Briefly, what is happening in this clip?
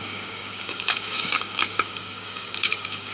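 Fingers and fingernails picking at and peeling the paper label seal off the lid of a glass clip-top jar, making irregular small clicks, taps and scratchy crinkles. A faint steady hum sits underneath.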